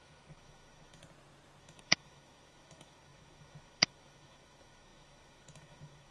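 Computer mouse button clicks, two sharp clicks about two seconds apart with a few fainter ticks, as radio buttons on a web form are selected. A faint steady hum lies underneath.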